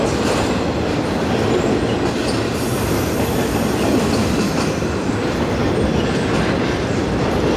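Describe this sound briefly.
BNSF intermodal freight train of semi-trailers on flatcars rolling past.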